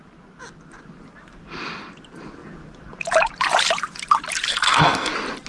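Shallow lake water splashing and sloshing around hands as a largemouth bass is released, in a few irregular splashes starting about two and a half seconds in, with a low rumble near the end.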